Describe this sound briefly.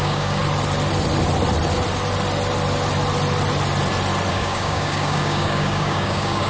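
Car driving at highway speed, heard from inside the cabin: steady tyre and road noise over a low engine hum.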